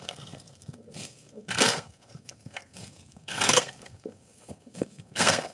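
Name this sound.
shovel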